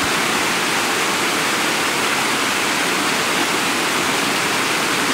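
Waterfall water cascading over rocks: a steady, even rushing hiss that does not change.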